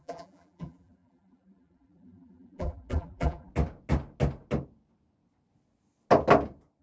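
PVA glue bottle knocked down against a hard work surface to clear its blocked nozzle. A few light knocks, then a quick run of about seven at roughly three a second, then two loud knocks close together near the end.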